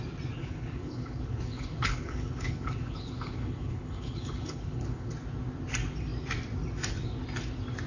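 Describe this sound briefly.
A metal wire whisk beating a thin egg-and-milk batter in a glass dish, with irregular light clicks of the wires against the glass over a steady low hum.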